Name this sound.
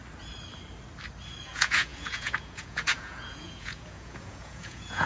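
bird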